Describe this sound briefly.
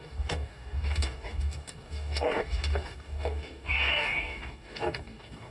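Gloved hands working the snow cab's fabric and snap fastener behind the tractor frame.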